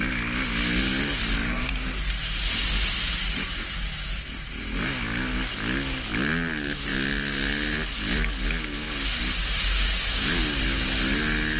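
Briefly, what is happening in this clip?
Motocross dirt bike engine revving hard and easing off again and again as the rider accelerates and shifts through the gears on sand, heard from the rider's helmet. A steady low rumble runs underneath the engine.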